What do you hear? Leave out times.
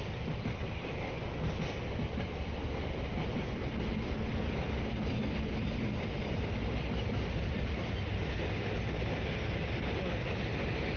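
Long passenger train passing close by.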